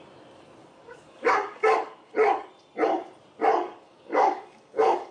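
A dog barking repeatedly: eight loud barks in an even rhythm, about one and a half a second, starting about a second in.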